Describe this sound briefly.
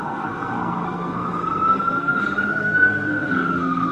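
A fire engine's siren.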